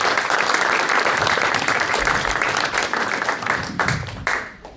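Audience applauding, a dense clatter of many hands clapping that dies away quickly about four and a half seconds in.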